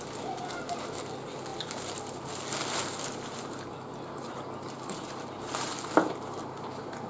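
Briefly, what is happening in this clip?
Close-up eating sounds: chopsticks clicking against small ceramic dip bowls and the mouth sounds of eating seaweed salad.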